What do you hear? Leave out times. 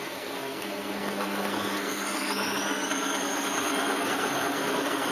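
Balay T-8295 front-loading washing machine: the drum turns with a steady motor hum and a few light clicks.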